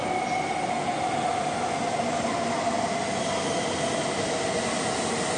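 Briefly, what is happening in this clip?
E2 series Shinkansen train pulling into an underground station platform and slowing to stop: a loud steady rush of running noise with a tone that slowly falls in pitch as it brakes.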